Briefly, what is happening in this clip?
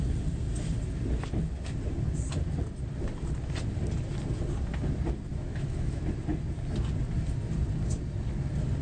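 Inside a moving passenger train carriage: the steady low rumble of the train running on the rails, with scattered short clicks and rattles.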